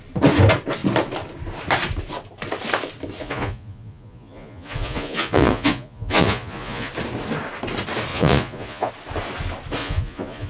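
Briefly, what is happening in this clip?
Objects being handled and put into a cardboard box: irregular knocks, thuds and rustling of cardboard.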